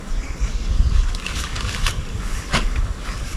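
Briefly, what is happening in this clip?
Several songbirds chirping and trilling, faintly.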